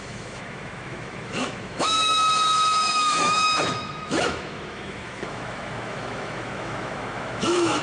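Pneumatic pistol-grip air drill running with a steady high whine and air hiss while drilling aluminium aircraft skin. It runs once for about a second and a half, starting about two seconds in, with a short blip before and after. It starts again near the end.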